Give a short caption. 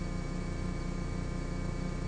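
Steady electrical hum holding a fixed set of tones at an unchanging level.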